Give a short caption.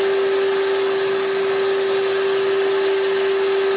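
Electric drill running continuously with a steady whine as it bores into a Defiant deadbolt's lock cylinder, heard through the closed door.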